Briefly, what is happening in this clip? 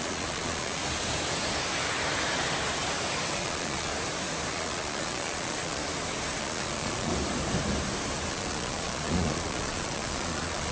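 Heavy rain pouring down on a street and lawn: a dense, steady hiss.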